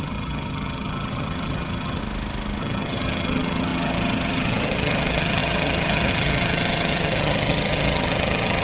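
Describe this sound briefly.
A boat's engine running steadily at an even speed.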